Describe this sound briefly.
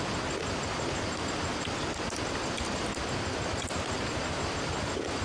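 Short, sharp clicks and crunches at irregular intervals.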